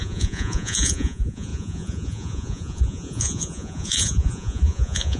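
Scattered sharp clicks and taps of a plastic disposable lighter being batted across stone floor tiles and bitten by kittens. The loudest tap comes about four seconds in.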